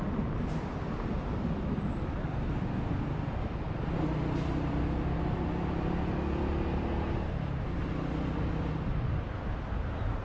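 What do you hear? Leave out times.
Riding on a motorcycle taxi through city traffic: the motorcycle's engine running under a steady low road rumble, with the engines of surrounding vehicles rising and falling in pitch.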